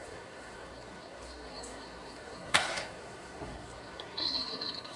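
A single short swish about three seconds in over a steady background hiss, followed near the end by a quick run of high chirps.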